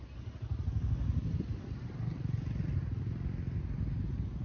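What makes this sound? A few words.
wind noise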